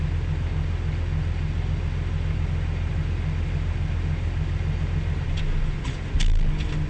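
Tractor engine running steadily, heard from inside the cab as a low, even hum. Near the end a few sharp clicks and knocks come in and the engine gets louder.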